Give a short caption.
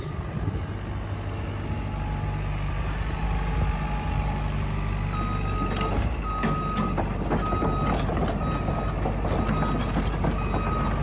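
JCB JS131LC Plus tracked excavator's diesel engine running steadily.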